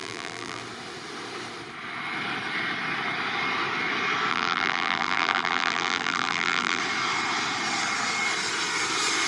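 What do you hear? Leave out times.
A twin-engine jet airliner on landing approach passes low overhead.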